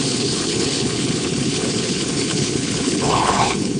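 Steady frying sizzle in a frying pan, easing slightly near the end.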